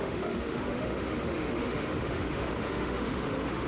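Steady rush of ocean surf breaking on a sandy beach, an even wash of noise with faint voices beneath it.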